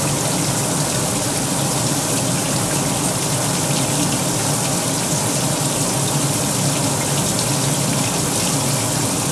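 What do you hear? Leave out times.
Kenmore 800 Series top-load washer filling, water gushing steadily into the tub through the fill valve.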